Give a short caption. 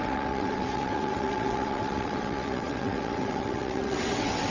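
2004 Officina Meccanica hot melt lamination machine running: a steady mechanical hum from its electric gear motors and rollers, with two steady tones over an even noise.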